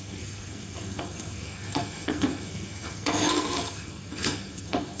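Lachha paratha frying in ghee on a hot non-stick tawa, a steady sizzle, then a spatula scraping and clicking against the tawa as the paratha is lifted and flipped, with one sharp clack about four seconds in.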